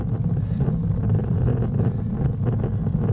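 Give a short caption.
Steady low rumbling noise of wind and road on a bicycle-mounted camera's microphone while riding, with no distinct events.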